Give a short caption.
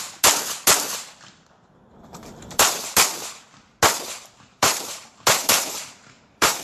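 Rapid strings of pistol shots from an Open-class competition pistol, fired in quick bursts of several shots each.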